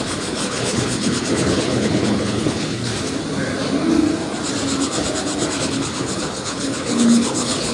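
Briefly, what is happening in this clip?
Pencil lead scratching faintly on paper in quick, repeated shading strokes.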